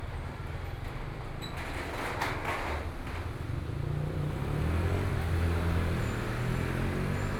walking on the Road, Various shops voices, Traffic Sound
Please turn up the volume a little. Binaural recordings, Sony PCM D100+ Soundman OKM II
Taipei City, Taiwan, 15 April 2014